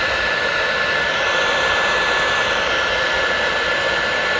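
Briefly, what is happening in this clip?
Electric heat gun running steadily: its fan blowing air with one steady high whine over the rush. It is heating up to shrink a heat-shrink ring terminal onto a wire.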